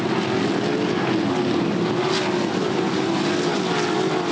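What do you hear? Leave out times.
Winged sprint cars' V8 engines racing on a dirt oval: a loud, unbroken engine drone whose pitch wavers up and down as the cars lap and pass.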